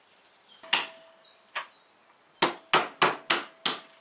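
Hammer cracking walnuts on a wooden board: two separate strikes, then a quick run of five, about three a second.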